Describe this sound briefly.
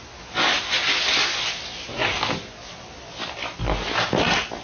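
Plastic lid being handled and set down onto a plastic storage tub: scattered knocks and rustles.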